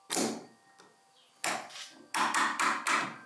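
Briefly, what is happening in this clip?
A string of sharp knocks and clacks as steel bar clamps are set and tightened against oak boards on a workbench.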